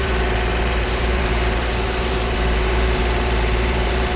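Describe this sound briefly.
Kubota KX040-4 mini excavator's diesel engine running steadily as the boom and bucket dig, a constant hum with several held tones.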